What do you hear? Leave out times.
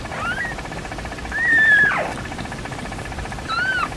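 Newborn kitten mewing: about seven short, high-pitched mews that rise and fall, one of them a little longer.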